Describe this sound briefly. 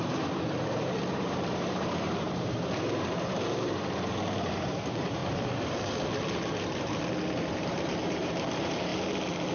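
Engines of lifted mud trucks on oversized tires revving hard as they drive through a shallow mud pit. The engine pitch rises and falls.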